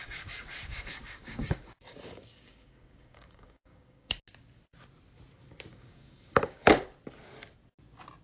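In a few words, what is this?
candy handling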